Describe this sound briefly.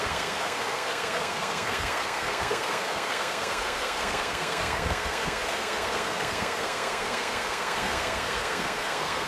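Shallow river flowing over rocks and stones: a steady rush of running water.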